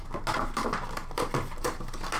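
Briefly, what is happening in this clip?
Hockey card pack wrappers crinkling and tearing as packs are ripped open by hand, with cards and packs shuffled between rips.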